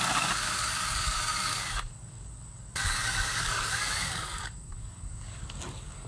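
Cordless drill boring into the stripped Torx set screw that holds the brake rotor to the hub, drilling out its head with a 5/16 bit. The drill runs, stops for about a second, runs again for about two seconds and then stops, followed by a few light clicks of handling.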